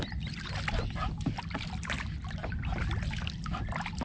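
Water splashing and lapping in irregular small bursts over a steady low rumble, cutting off abruptly near the end.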